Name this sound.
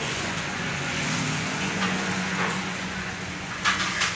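water spray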